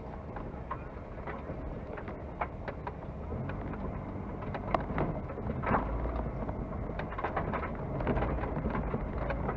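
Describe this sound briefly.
Race car driven hard across a dirt course, heard from inside the cabin: a constant engine and road rumble under load.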